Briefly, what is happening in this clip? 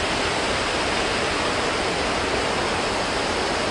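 Steady, even rushing hiss that does not change.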